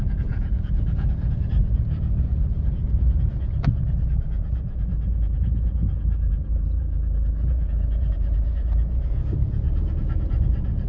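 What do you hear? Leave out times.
A dog panting steadily inside a car's cabin, over the low rumble of the car being driven slowly across bumpy grass.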